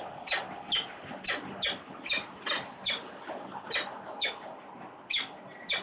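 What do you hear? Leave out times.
Peregrine falcons calling at the nest.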